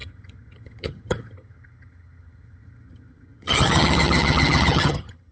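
Power drill on the flywheel nut spinning a 1957 Mercury Mark 6 outboard over for about a second and a half, a loud rapid even rattle, after two light clicks near the start. The engine is being cranked for a spark test of the swapped-in OMC coil through a grounded test plug.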